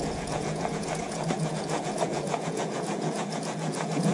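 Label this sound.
sieve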